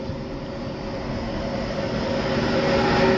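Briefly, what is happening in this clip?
An HXD3C electric locomotive passes close by hauling a train of green 25G passenger coaches.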